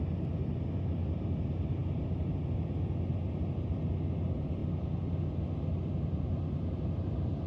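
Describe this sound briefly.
Steady low engine drone from an onshore drilling rig's heavy machinery running continuously.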